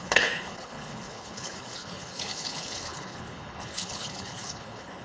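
A short knock about a third of a second in, then water poured into an aluminium pot of fried chicken and masala, splashing in two spells.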